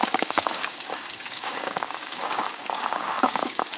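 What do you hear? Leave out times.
Small wood fire in a portable fire pit crackling.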